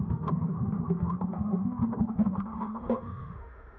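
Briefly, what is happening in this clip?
Scuba diver's regulator exhaust heard underwater.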